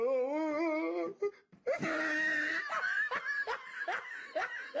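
A person laughing. It opens with a long wavering drawn-out note, then about two seconds in breaks into a run of short rhythmic laughs, about three a second.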